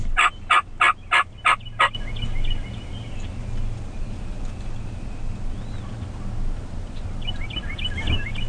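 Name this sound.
turkey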